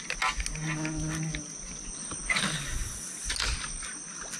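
Forest insects, crickets or cicadas, sounding as two steady high-pitched tones, with two sharp knocks, about half a second and three and a half seconds in.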